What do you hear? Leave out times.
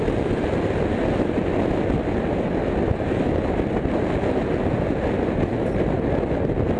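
Steady, loud road and wind noise of a moving car, picked up by a dashcam inside the car.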